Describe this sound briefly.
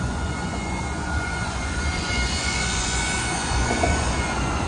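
Eachine E130 RC helicopter flying close by.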